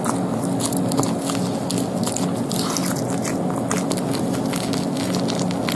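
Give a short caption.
A cat chewing a raw day-old chick, with many short, irregular crunches as the small bones and feet break between its teeth.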